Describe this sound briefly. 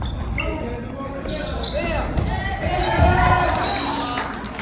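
Volleyball rally in a large gym: sharp slaps of the ball being served, set and hit at intervals, among the shouts and calls of players and spectators.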